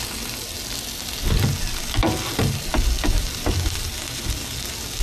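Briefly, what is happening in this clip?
Egg-washed sandwiches sizzling on a Blackstone 17-inch flat-top griddle, a steady frying hiss broken by scattered sharp clicks and knocks.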